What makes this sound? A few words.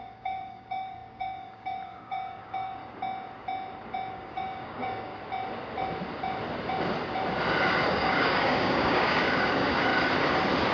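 railroad crossing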